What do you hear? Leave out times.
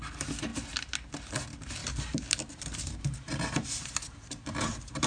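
Thin origami paper rustling and crinkling under the fingers as its flaps are folded and pressed into creases: a run of faint, irregular crackles.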